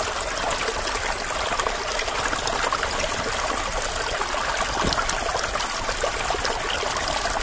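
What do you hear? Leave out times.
Shallow stream flowing over rocks: a steady, unbroken rush and trickle of water.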